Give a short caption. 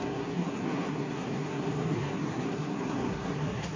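JCB backhoe loader's diesel engine running steadily at close range while the hydraulic backhoe arm digs.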